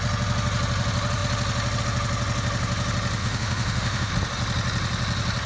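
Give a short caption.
Matchless Silver Hawk narrow-angle V4 motorcycle engine idling steadily.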